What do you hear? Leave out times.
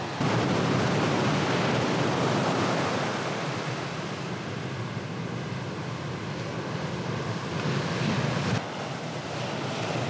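Ocean waves breaking heavily on a reef, a continuous surf wash with wind on the microphone.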